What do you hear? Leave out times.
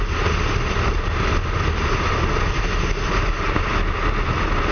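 Triumph Speed Triple's three-cylinder engine running steadily at highway cruising speed, under heavy wind rush over the on-board camera.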